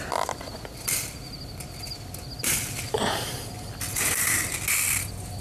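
Barbed-wire fence strands being handled and worked loose by hand: a handful of sharp clicks and scrapes at irregular intervals.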